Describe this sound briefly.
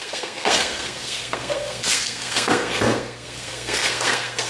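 Cardboard grocery boxes and packaging being handled and set down on a kitchen countertop: a string of light knocks and rustles.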